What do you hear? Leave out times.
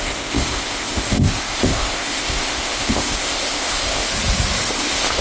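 Rushing water of a waterfall, an even hiss that grows steadily louder as it is approached.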